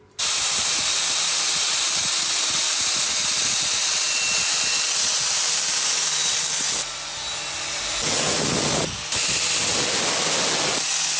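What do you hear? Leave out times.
Steady hissing of a spinning abrasive disc on an angle grinder working the edge of a steel hatchet handle.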